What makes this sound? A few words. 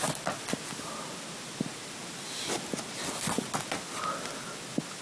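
binder page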